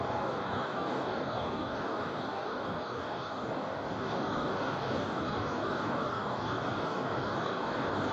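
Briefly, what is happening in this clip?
Steady wash of small waves breaking and running up a sandy beach.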